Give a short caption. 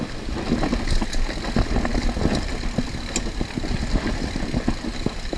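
Mountain bike riding over rocky dirt singletrack: a steady low rumble of the tyres with frequent small knocks and rattles as the bike goes over stones.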